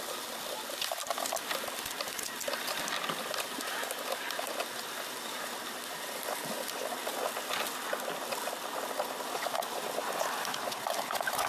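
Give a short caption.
Hand work on a wooden workbench: a plastic bottle being handled and a screw bar clamp being tightened, with many scattered light clicks and taps.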